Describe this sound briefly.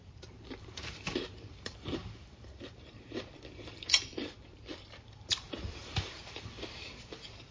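Chewing and crunching a mouthful of crispy fried chicken.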